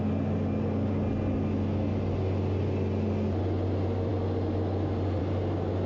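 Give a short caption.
Bobcat skid steer's diesel engine running steadily at constant speed.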